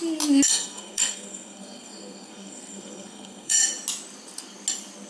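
Metal spoons clinking against plates and serving dishes while rice is served and eaten, as a few separate sharp clinks. The loudest come about half a second in and about three and a half seconds in.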